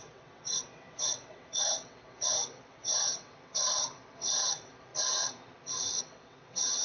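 Diamond dresser being passed back and forth across a spinning grinding wheel on a K.O. Lee tool and cutter grinder, truing it and dressing an angle onto it. About eleven high, hissing scrapes come roughly every two-thirds of a second, each a little longer than the one before, over the steady running of the grinder and dust collector.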